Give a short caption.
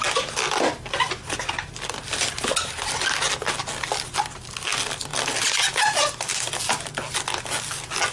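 Inflated 260 latex modeling balloon squeaking and rubbing under the fingers as it is twisted and bent, in irregular bursts.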